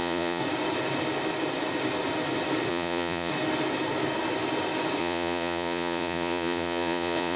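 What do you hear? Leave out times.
Vitamix blender running steadily at high speed, blending carrot tops, almonds and garlic in water into a smooth sauce.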